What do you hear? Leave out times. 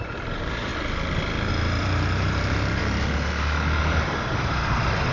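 A vehicle running: a steady noisy rumble with a low engine hum that shifts up and down in pitch.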